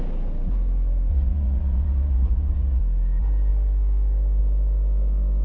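Car-audio subwoofers, JVF 4.0 18-inch drivers driven by Taramps Bass 8K amplifiers at about 32,000 watts, playing a very loud, deep, steady bass note that grows stronger about half a second in.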